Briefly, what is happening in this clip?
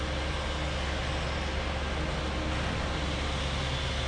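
Heavy construction machinery engine running steadily with a low drone.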